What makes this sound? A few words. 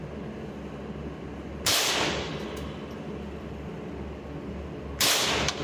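gunshot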